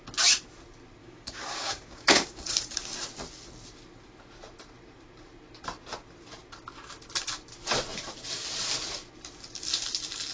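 A cardboard trading-card box being handled and opened, with a few sharp knocks and scrapes, then the foil wrapper of a card pack crinkling as it is torn open near the end.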